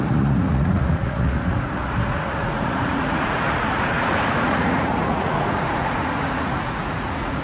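Road traffic: a passing vehicle's noise swells to a peak in the middle and fades again, over a low rumble.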